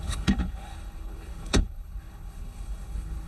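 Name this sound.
console lid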